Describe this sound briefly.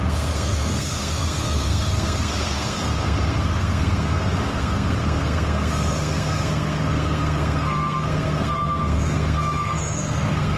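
Hino bulk cement tanker truck's diesel engine running steadily as it manoeuvres.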